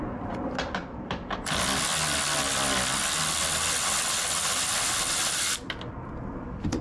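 A few sharp clicks, then a cordless power tool runs steadily for about four seconds and cuts off suddenly, spinning out a bolt that holds the rear seat to the floor.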